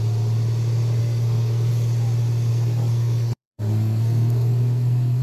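Tow truck's diesel engine running steadily with a low hum while its crane lifts wreckage. The sound cuts out for a moment about three and a half seconds in and resumes slightly higher in pitch.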